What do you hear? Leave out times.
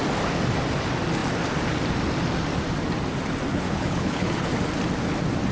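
Steady rush of waves and wind on the microphone, mixed with the wash of powerboats and motor yachts running through the water.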